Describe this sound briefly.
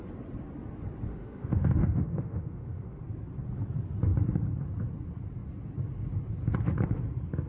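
Aerial fireworks bursting over the city.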